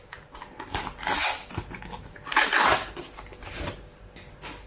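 A Panini sticker packet's wrapper being torn open by hand: two loud crackly rips, about one and two and a half seconds in, with smaller crinkles around them.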